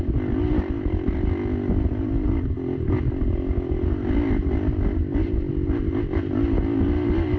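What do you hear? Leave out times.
Race ATV's engine running hard under throttle, its pitch rising and falling as the throttle is worked, with frequent clattering knocks from the machine over the rough trail.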